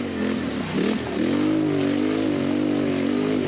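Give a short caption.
ATV engine under hard riding.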